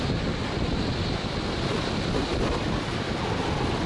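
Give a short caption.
Wind rushing over the microphone on a moving Econelo DTR electric scooter, with a faint motor whine rising in pitch as it speeds up. Late on, the scooter's turn-signal beeper starts.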